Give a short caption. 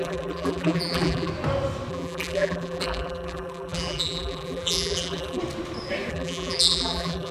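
Basketball game sounds in a gym: a ball bouncing on the court and players and spectators calling out, echoing in a large hall.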